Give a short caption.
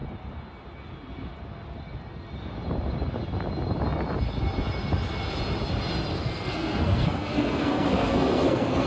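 Vistara Airbus A320-family twin-jet airliner on landing approach with its gear down.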